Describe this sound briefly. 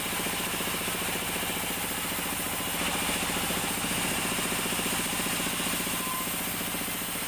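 A sawmill band saw running steadily and ripping an acacia plank fed along its table.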